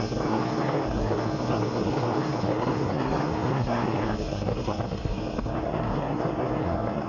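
Honda SH50 scooter's 49 cc two-stroke engine running at speed under a steady rush of wind over the microphone. The engine is pulling well, running properly on a newly fitted ignition coil.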